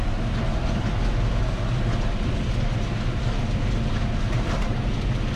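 John Deere tractor with a front loader driving along a cobblestone road, heard from inside the cab: the engine runs steadily under a continuous rumble of the tyres on the cobbles.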